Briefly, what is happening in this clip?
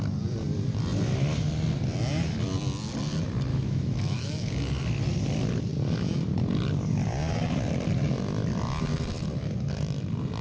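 Several dirt bike engines running and revving, their pitch rising and falling as the riders accelerate and ease off, with crowd voices underneath.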